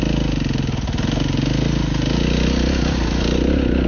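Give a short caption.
Dirt bike engine running close under the rider, its pitch rising and falling over and over as the throttle is worked on a rough trail.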